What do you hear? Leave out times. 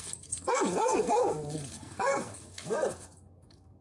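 A dog barking repeatedly, about ten sharp barks in uneven bunches.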